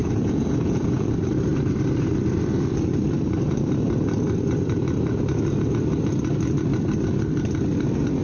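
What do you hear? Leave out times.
Vintage Jawa two-stroke motorcycle engine running steadily while riding.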